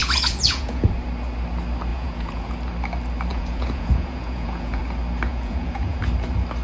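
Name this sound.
squeaky toy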